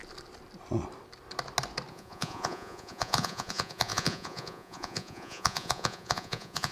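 Typing on a laptop keyboard: quick, irregular key clicks in short runs with brief pauses between words, fairly faint.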